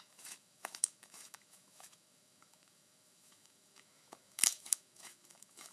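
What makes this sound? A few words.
slime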